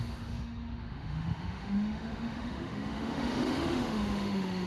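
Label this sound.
garbage truck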